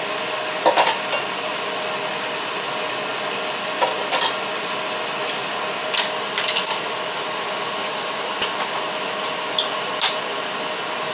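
Dishes and utensils clinking and clattering against each other in a kitchen sink as they are washed by hand. A few short, sharp knocks come at irregular intervals, the loudest near the end, over a steady background hiss.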